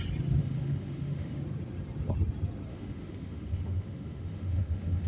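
Low, steady rumble of a car's engine and tyres heard from inside the cabin while driving, with a brief hiss just after the start and another near the end.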